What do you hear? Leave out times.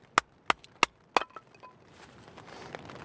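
Firewood being broken down by hand.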